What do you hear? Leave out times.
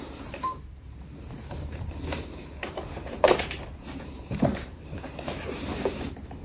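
Scattered small clicks and rustles of wires and plastic connectors being handled and plugged together in a scooter's wiring harness, over a faint low hum.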